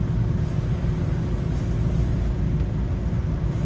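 Steady low rumble of a Nagasaki Electric Tramway streetcar, with a faint steady hum above it.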